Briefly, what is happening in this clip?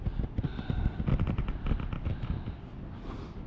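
Wind buffeting the microphone, an uneven low rumble.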